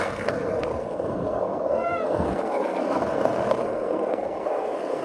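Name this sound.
skateboard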